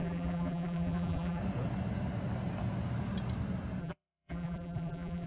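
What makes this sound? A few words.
motor hum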